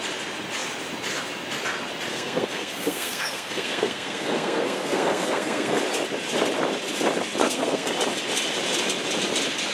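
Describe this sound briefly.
Freight train tank cars rolling past, their steel wheels clicking over the rail joints in a steady clatter.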